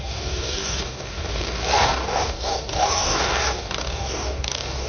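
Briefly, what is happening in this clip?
Himoto Katana E10 brushless 1/10-scale electric RC truggy driving on grass: repeated surges of motor and drivetrain noise as it speeds up and slows down, mixed with its tyres scrubbing through the grass.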